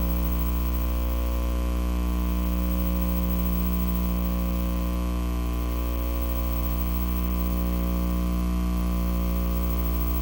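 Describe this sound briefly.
Steady electrical mains hum with a stack of buzzing overtones, slowly wavering in strength and with nothing else over it.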